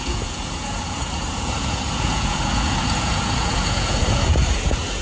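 An engine running steadily, swelling slightly mid-way, with two sharp knocks near the end.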